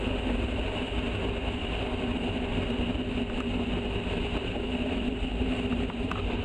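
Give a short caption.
Inside the cab of an FS ALn 663 diesel railcar: the diesel engine running with a steady drone, several steady hum tones and a steady high hiss.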